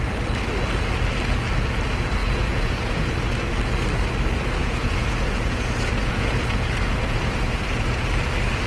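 A steady low rumble under an even hiss, unchanging throughout, with no distinct events: outdoor ambient noise in the rain.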